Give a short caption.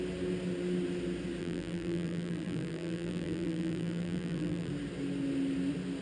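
Electric go-kart's motor whining under way.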